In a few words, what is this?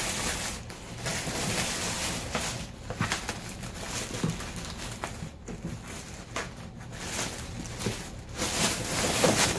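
plastic bag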